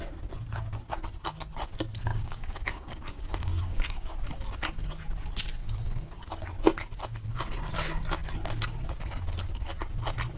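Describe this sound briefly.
Close-miked chewing and munching of spicy instant fried noodles with sardines, in a steady rhythm.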